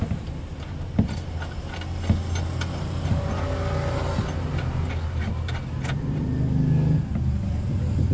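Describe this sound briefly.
Metal seatbelt hardware clicking and clinking as a seatbelt's anchor plate and webbing are handled against a van's pillar, over a steady low rumble.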